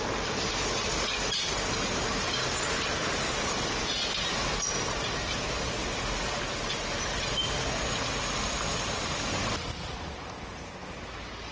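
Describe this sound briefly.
Street traffic with trolleybuses running: first the noise of a passing articulated trolleybus, with several knocks and clanks. After a sudden drop in level, quieter steady road traffic follows.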